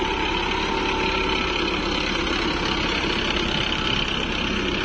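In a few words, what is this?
tractor engine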